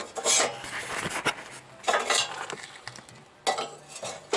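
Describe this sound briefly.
Metal clinking and scraping from handling an RV furnace's steel burner tube and working a screwdriver on the igniter's retaining screw.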